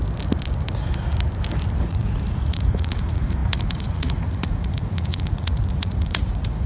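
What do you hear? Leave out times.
Cardboard roach motel burning in a small open fire, crackling with irregular sharp cracks over a low steady rumble.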